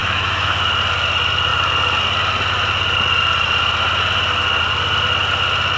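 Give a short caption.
ATV engine running steadily at low revs as the quad creeps along a rough, rocky trail, a low drone with a steady higher whine over it.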